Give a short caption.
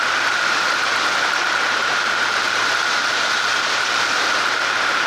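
Zenair 701 light aircraft's engine and propeller running steadily at takeoff power, with wind rush.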